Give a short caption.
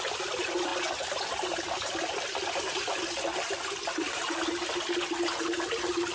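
Steady trickling water, with a low wavering hum beneath it that drops out briefly now and then.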